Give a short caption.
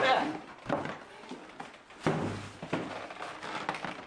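Packaging being handled in a large cardboard box: scattered knocks, rustles and clicks as parts and wrapping are moved about.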